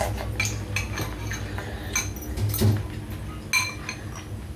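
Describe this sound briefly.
A metal spoon and chopsticks clink and scrape against a glass bowl as the broth is stirred and scooped. The light clinks are scattered.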